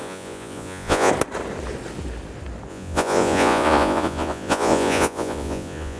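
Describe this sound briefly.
An Ajanta zig-zag 12-shot aerial firework cake firing shot after shot.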